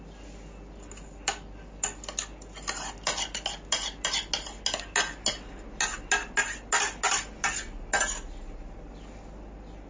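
A metal spoon scraping and clinking against the inside of a saucepan as the last of a thick milk pudding is scraped out. The scrapes come quickly, about three a second, starting about one and a half seconds in and stopping about a second before the end.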